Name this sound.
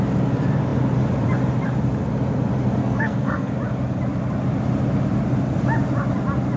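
engine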